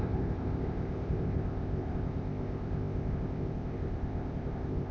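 Industrial machinery running steadily: a constant low rumble and hum with no separate knocks or changes.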